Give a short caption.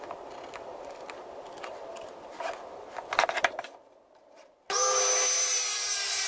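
Small benchtop table saw running with a steady motor whine that dips briefly in pitch several times.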